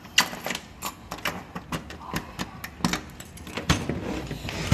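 Interior door being opened by its knob: metal knob and latch clicking in a run of small knocks, with two dull thumps near the end.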